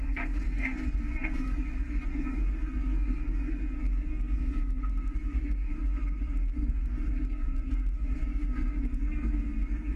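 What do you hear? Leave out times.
Wind buffeting the microphone of a camera mounted on a sailing catamaran's hull.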